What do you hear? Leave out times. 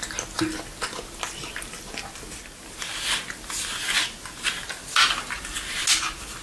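Scratching and rustling of long fake nails and a brush working through a Maine Coon's thick coat.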